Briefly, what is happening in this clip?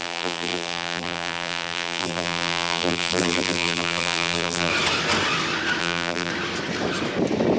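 Montaz Mautino basket lift running.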